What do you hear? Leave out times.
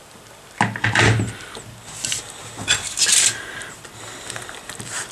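Metal spoon stirring and scraping instant mashed potato in a plastic cup: scattered scrapes and clicks against the cup.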